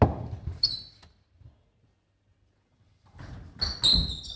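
Table tennis ball clicking off bats and the table with short high pings, a couple of strokes about half a second in, then a quick run of hits near the end. Duller thuds sound among the strokes.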